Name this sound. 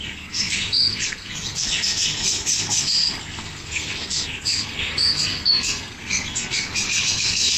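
cage birds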